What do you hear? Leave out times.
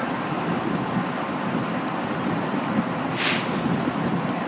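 Steady rumble of vehicles and street noise.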